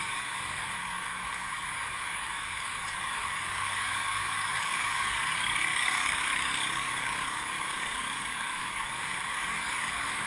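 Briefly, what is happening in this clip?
Steady rush of wind and road noise from a camera mounted on a moving bicycle, with motor traffic passing on the road alongside.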